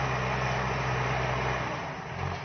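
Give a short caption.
Diesel engine of a JCB backhoe loader running steadily under load as it pushes soil with its front bucket.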